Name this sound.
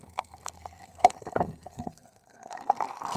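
carbonated drink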